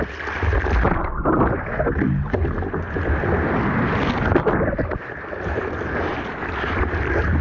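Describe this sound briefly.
Seawater sloshing and splashing around a surfboard as a surfer paddles, with repeated splashes from the strokes, heard close up at the water's surface.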